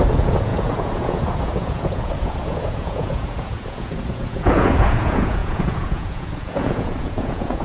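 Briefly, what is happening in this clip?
Thunder rumbling over steady rain.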